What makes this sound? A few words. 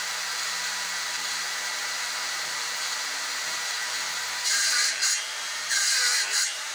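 table saw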